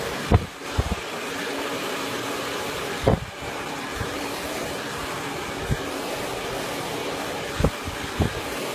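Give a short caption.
Handheld hair dryer running steadily during a round-brush blow-dry, a constant rushing hiss of air and motor. A few brief knocks break through it.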